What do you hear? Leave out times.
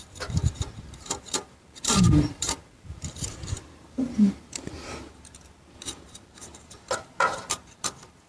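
Scattered light metallic clicks and taps of a steel caliper being handled and set against an injector rocker arm to check injector height.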